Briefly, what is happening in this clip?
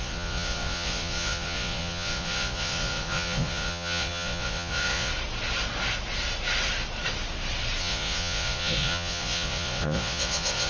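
Hand and cloth rag rubbing butcher block oil into the face of a poplar and alder cutting board, a steady soft wiping.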